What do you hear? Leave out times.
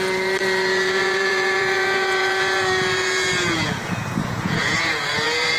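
Radio-controlled Seagull 40 model airplane's engine buzzing as it flies overhead. The pitch rises and falls with the throttle and the plane's passes.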